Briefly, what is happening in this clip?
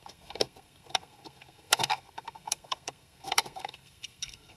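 Irregular small clicks, taps and scrapes of hands working a gauge into a plastic A-pillar gauge pod, with a few sharper knocks scattered through.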